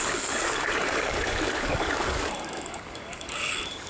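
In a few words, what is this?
river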